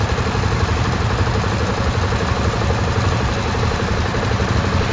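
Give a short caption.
Several ATV engines idling together.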